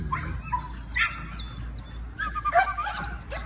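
A young dog whining and yipping in several short, high-pitched calls.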